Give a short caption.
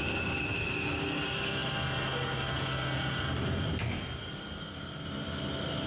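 CNC vertical milling machine cutting a 6061 aluminium block: a steady machine hum with a faint high whine.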